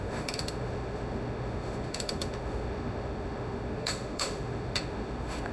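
Light metal clicks and taps of a socket and torque wrench being fitted onto intake manifold bolts, scattered and faint, with two sharper clicks about a third of a second apart a little past the middle.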